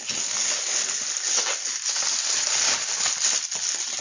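Plastic poly mailer envelope being pulled open and handled, a continuous irregular crinkling and crackling of the plastic.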